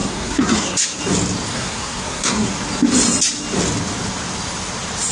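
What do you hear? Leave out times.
CNC busbar cutting and punching machine working through its automatic cycle.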